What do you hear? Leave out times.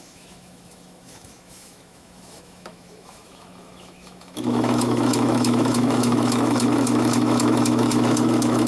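A household Singer Limited Edition sewing machine stitching through upholstery fabric and piping.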